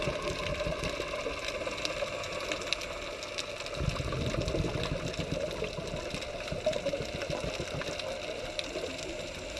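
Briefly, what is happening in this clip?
Underwater sound heard through a camera housing: a scuba diver's regulator breathing.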